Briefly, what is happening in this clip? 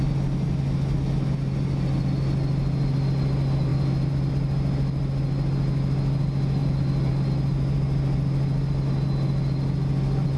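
Robinson R44 helicopter heard from inside the cockpit during takeoff and climb-out: the steady, loud drone of its piston engine and rotors, with a strong low hum.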